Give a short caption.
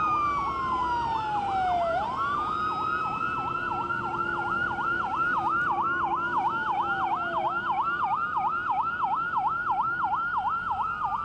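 Fire truck sirens sounding together.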